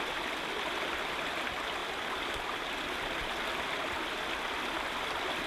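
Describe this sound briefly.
Small rocky stream running in little cascades over stones: a steady rush of splashing, trickling water.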